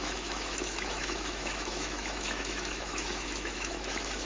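Two eggs frying in oil and yogurt in a nonstick pan: a steady, soft sizzle with small scattered crackles.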